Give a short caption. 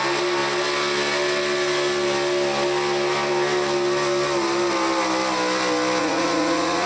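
Pro street Chevrolet pickup's engine at full throttle under load, pulling a sled down a truck-pull track.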